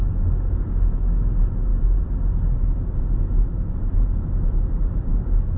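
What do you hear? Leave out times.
Steady low rumble of a car being driven on the highway, heard from inside the cabin: tyre and engine noise.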